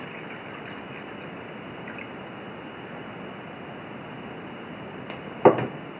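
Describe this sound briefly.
Tap water being poured into a small stainless steel mug, a steady splashing fill.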